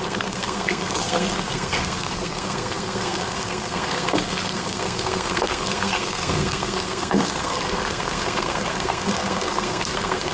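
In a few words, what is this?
deep frying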